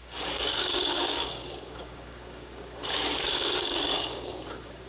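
Drill press running with a plug cutter boring into scrap wood, making two cuts of about a second each over the steady low hum of the motor.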